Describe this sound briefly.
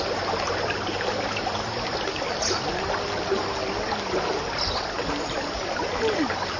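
Natural forest ambience: a steady high insect trill over an even background hiss, with a few faint short chirps.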